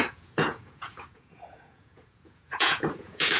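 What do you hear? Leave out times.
A man's short, breathy grunts and exhalations of effort, in a loose string with pauses, as he strains in a side split while cranking a splits-stretching machine wider.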